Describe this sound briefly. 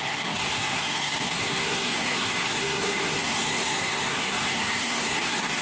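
Case IH 8250 Axial-Flow combine harvesting corn.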